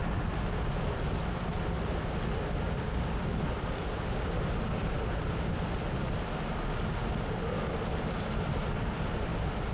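Steady wind rush on the microphone with low road rumble from a bicycle riding on smooth tarmac.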